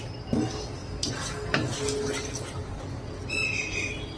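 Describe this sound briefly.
Wooden spatula stirring thick wheat halwa in a brass kadai, giving a few faint scrapes and soft knocks against the metal as the heavy, ghee-oozing mass is turned.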